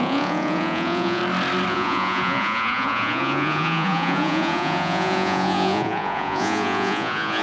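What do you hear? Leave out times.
Car engines revving hard, their pitch climbing and dropping again and again, over tires squealing as cars spin donuts.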